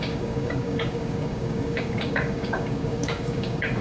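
Chlorine and acetylene gas bubbling from a tube into a tall glass cylinder of water, making small irregular clicks and blips several times a second over a steady low hum.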